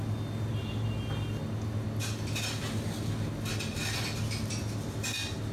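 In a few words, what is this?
spoon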